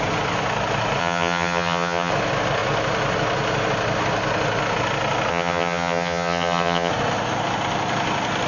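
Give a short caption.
Mini rice huller running steadily, hulling and milling paddy straight into white rice in a single pass.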